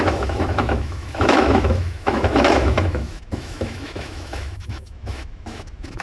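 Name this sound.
spatula stirring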